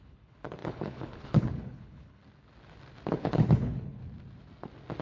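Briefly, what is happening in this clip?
Aerial fireworks shells bursting.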